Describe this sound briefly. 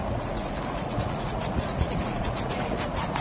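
Pink pastel crayon scratching and rubbing across drawing paper in repeated colouring strokes, with a fingertip rubbing the colour in. A steady hiss runs behind it.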